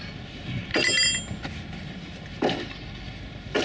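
Three sharp metallic clanks from working on a Stihl petrol rail cut-off saw that will not start. The first clank comes with a brief metallic rattle and ringing. The saw's engine does not catch or run.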